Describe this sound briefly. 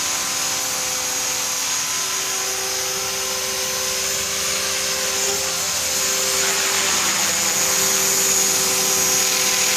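CopterX CX500 electric 500-size RC helicopter in flight: its 1600kv brushless motor whines steadily under the buzz of the main and tail rotors.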